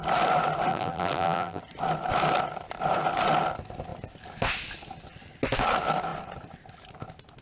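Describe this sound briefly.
Paintball markers firing in several spells of rapid shots.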